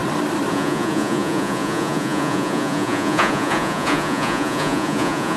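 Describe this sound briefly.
Hammer blows on a red-hot knife blade being forged on the anvil: a few strikes.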